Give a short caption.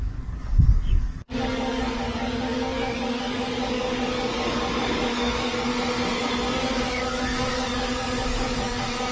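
Small quadcopter drone (DJI Mini 3 Pro) hovering close by.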